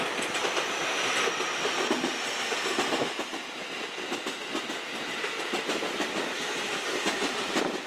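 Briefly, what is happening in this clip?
Electric Tokaido Line passenger train running along the track beside the platform, its wheels clicking rhythmically over rail joints and points, with a faint high whine that falls slightly in pitch.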